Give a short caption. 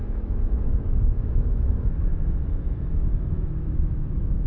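Single-cylinder KTM sport bike engine running at a steady cruise, its note rising and falling a little through the bends, over a deep rumble of wind on the microphone.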